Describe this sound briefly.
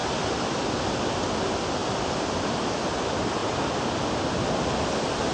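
Steady outdoor wind noise.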